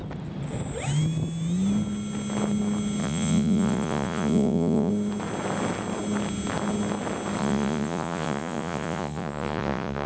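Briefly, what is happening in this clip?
Wind rushing over the on-board camera of an Easy Glider Pro electric RC glider in flight.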